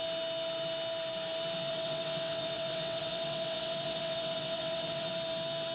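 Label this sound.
goal cry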